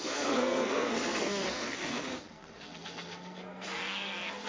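Fart noises made by blowing against a cupped hand: a long wet sputtering one, then after a pause a shorter warbling, buzzing one near the end.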